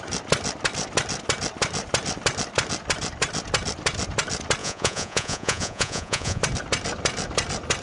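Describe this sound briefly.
Old Kubota 3C stationary engine running steadily, firing on an even, quick beat with mechanical clatter.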